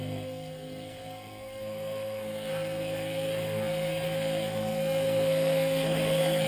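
Blade 450X electric RC helicopter's motor and rotor whine, one steady pitch, faintest about a second in while it is high overhead, then growing steadily louder as it descends toward the ground.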